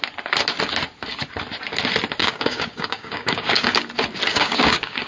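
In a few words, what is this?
plastic bag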